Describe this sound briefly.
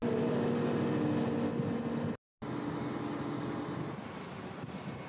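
A heavy vehicle's engine runs steadily with a low hum over general outdoor noise.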